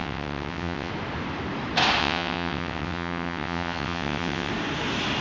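Steady distant road traffic, broken twice by a sudden hiss that fades away over a second or so. The second hiss, about two seconds in, is the louder.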